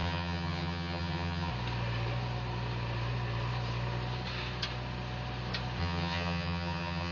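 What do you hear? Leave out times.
JCB 3CX backhoe loader's turbo diesel engine running steadily with a deep hum while it powers the backhoe hydraulics to dig and lift soil.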